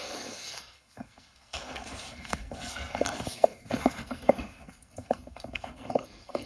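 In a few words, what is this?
dog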